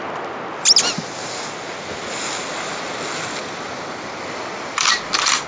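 Ocean surf washing steadily against a rocky shore, with short high-pitched chirps over it: one at the start, one about half a second in, and two close together near the end.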